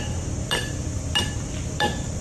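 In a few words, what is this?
hammer and chisel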